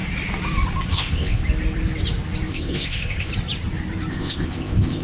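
Many small birds chirping in quick, high, downward-sliding notes, over a constant low rumble of background noise.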